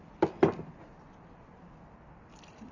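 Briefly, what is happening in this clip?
Water poured from a glass tumbler into flour in an enamel bowl, a faint splashing.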